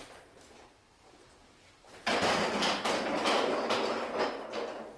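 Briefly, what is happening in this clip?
A mechanic's creeper rolling and clattering across a concrete floor, in bouts of rattling and scraping with a steady rolling rumble in the longer stretches.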